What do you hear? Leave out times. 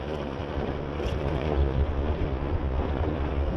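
Wind rushing over the microphone of a moving motorcycle.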